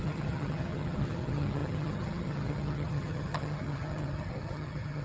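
Steady outdoor rumble of wind buffeting the phone's microphone, with surf from the sea, plus a few faint clicks between about three and a half and five seconds in.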